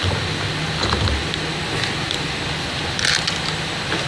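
Water poured into a bowl of rolled oats near the start, over a steady background hiss and low rumble. A quick cluster of sharp clicks comes a little over three seconds in.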